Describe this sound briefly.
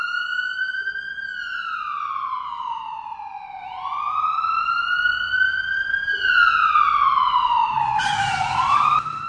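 Ambulance siren wailing.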